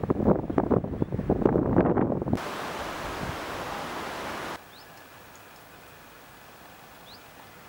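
Outdoor wind buffeting the microphone in irregular gusts, then a steady even hiss that cuts off suddenly about four and a half seconds in, leaving silence.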